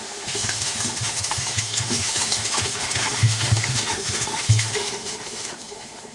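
Water poured from a plastic container into a metal pot of frying chicken, splashing into the hot oil. The pour starts about half a second in and tails off near the end, then the sound cuts off abruptly.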